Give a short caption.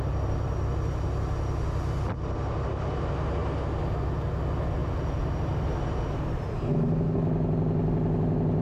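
Semi truck's diesel engine and road noise heard from inside the cab while driving, a steady low drone.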